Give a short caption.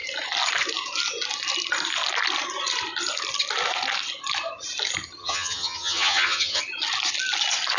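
Hand squishing and kneading mashed roasted eggplant with chopped coriander and chilies in a bowl: soft, irregular wet squelching and crackling, with a few sharper clicks.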